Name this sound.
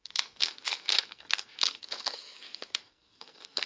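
plastic packaging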